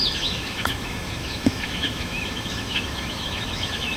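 A golf wedge striking the ball on a chip shot: one sharp click about a second in, followed by a fainter tick. Birds chirp faintly, mostly at the start.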